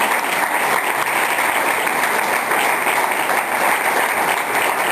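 An audience applauding steadily after a speech, many hands clapping at once in a dense patter.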